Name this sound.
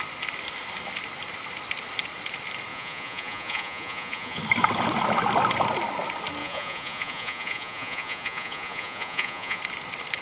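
scuba bubbles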